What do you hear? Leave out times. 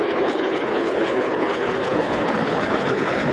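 F-35B's single F135 afterburning turbofan jet engine in flight at display power, a steady loud rushing jet noise.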